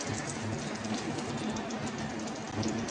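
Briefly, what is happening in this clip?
French toast sizzling as it fries in a nonstick pan, a dense patter of small crackles and pops.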